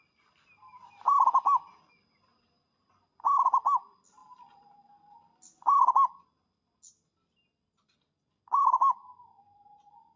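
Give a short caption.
Zebra dove (perkutut) cooing: seven quick bursts of rapid, rolling notes, some ending in a lower drawn-out note.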